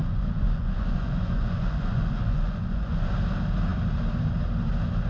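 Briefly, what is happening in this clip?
A car driving along a road.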